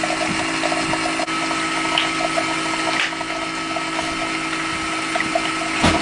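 Coffee maker brewing, its pump and water running with a steady, loud hum and bubbling. Two light knocks come about two and a half and five and a half seconds in.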